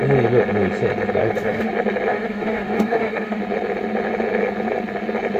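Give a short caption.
A steady machine hum with several constant tones, holding an even level throughout.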